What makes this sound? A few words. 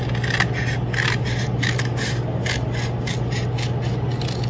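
scissors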